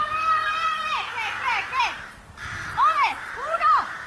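A child's high-pitched calls. One long held call comes first, then several short cries that rise and fall in pitch.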